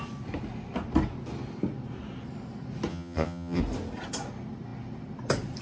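Kitchen cupboard and dishes being handled as a bigger bowl is fetched: a loud clatter at the start, then scattered knocks and clunks, with a sharp knock near the end.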